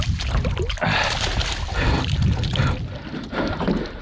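A flounder splashing at the surface as a landing net scoops it up, with a sharp splash about a second in, then water pouring and dripping off the net's mesh as it is lifted out.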